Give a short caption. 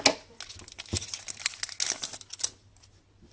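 An Upper Deck Black Diamond hockey card pack being torn open by hand, the wrapper tearing in several short bursts with pauses between.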